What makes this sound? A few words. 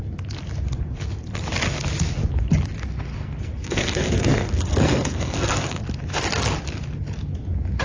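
plastic bag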